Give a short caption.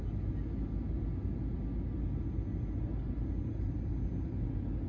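Steady airliner cabin noise during the descent: a loud, even rumble of engines and airflow.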